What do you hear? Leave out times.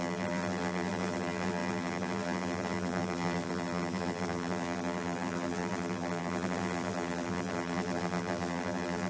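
Helicopter engine and rotor running steadily in flight, heard inside the cabin as a loud, even drone with a steady hum and a fainter high whine.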